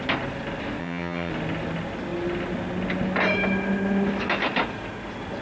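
Munich M-type tramcar running along the track, heard from the cab: a steady rumble and low hum. There is a sharp knock about half a second in, a louder clank with a brief ring past halfway, and three quick clicks shortly after.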